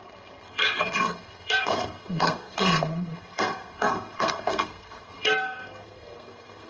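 Metal spoon stirring cooked rice in an aluminium pot, clinking and scraping against the pot's side about nine times with a short metallic ring.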